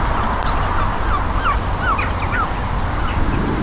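A single faint click a little under half a second in, the putter striking the golf ball, then a bird giving a quick run of short, falling chirps, over low wind rumble on the microphone.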